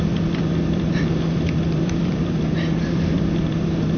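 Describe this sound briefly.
A steady low hum with a few faint small ticks and rustles.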